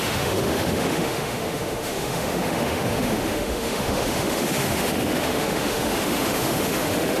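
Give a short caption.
Sea waves breaking on the shore.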